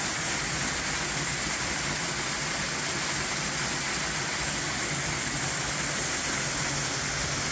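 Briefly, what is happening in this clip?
Waterfall falling with good flow: a steady, even rush of water with no let-up.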